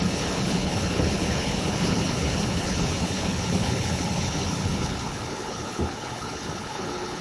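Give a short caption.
Running noise of a train hauled by a GWR 56xx class steam tank engine, heard from a carriage window: steady rumble and rush of wheels on rail.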